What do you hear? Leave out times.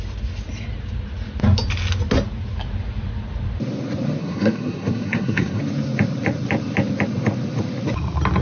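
A kitchen knife chopping dried sweet potato on a wooden cutting board.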